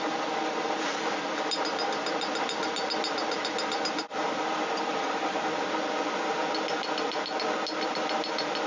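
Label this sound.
hammer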